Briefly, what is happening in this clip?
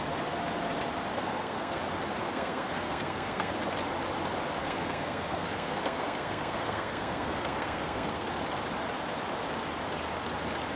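Steady rainfall: an even hiss with scattered sharp ticks of single drops striking.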